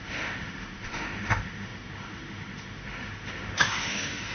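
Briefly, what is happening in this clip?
Plastic housing and parts of a robot vacuum being handled during disassembly: a few sharp clicks and knocks.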